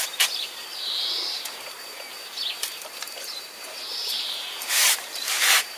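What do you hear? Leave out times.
A dog and a cat at close quarters.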